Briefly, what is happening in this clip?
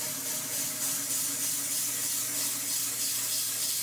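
A Scimech flat-hone sharpening machine is switched on and runs with a steady hum.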